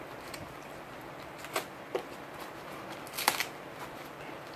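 Green lotus seed pod being broken apart by gloved hands, giving a few short, sharp snaps and crackles, the loudest cluster about three and a half seconds in.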